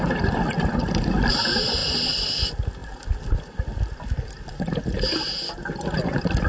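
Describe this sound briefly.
Scuba diver breathing through a regulator underwater.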